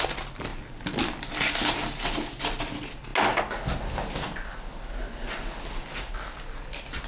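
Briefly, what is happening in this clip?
Paper banknotes rustling and clicking as they are handled.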